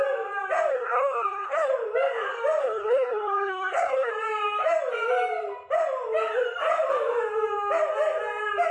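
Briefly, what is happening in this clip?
Siberian huskies howling together. First comes a quick string of short calls that fall in pitch.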